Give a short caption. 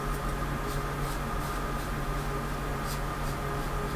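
Flat paintbrush stroking acrylic paint across the painting surface, a soft scratchy brushing that swells and fades with each back-and-forth stroke as the paint is smoothed and blended.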